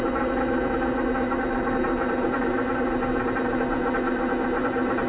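Electric vibration-therapy machine running under a person's back, shaking their upper body: a steady, even motor hum.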